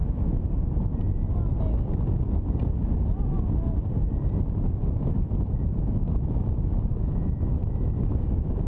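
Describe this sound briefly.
Steady rush of airflow over the microphone of a camera mounted on a hang glider in flight, a deep, even rumble. A faint, broken high tone comes and goes.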